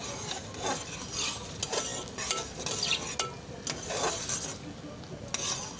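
Steel spoon stirring boiling falsa berry syrup in a metal saucepan: scraping strokes and clicks of the spoon against the pan about once a second, over the bubbling of the boiling syrup.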